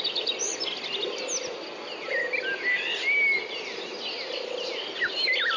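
Several small birds chirping and twittering, many short rising and falling calls overlapping.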